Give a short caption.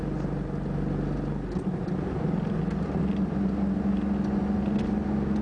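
Car engine running and tyre noise, heard from inside the cabin while driving.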